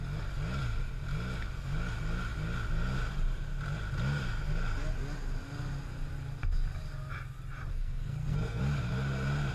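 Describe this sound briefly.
Arctic Cat snowmobile running slowly, its engine pitch wavering.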